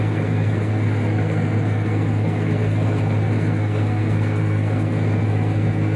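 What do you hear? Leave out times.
A tractor engine running steadily under load while it pulls a round baler that is taking in hay, heard from inside the cab. It makes a constant, unchanging drone with a strong low hum.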